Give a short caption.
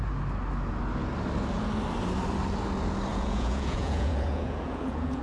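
Wind buffeting the microphone and road noise from a Kaabo Wolf King GT electric scooter riding at speed.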